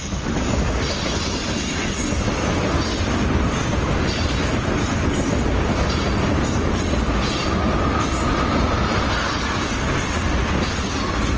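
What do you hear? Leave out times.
Freight train of tank cars rolling past close by: a loud, steady rumble of steel wheels on rail.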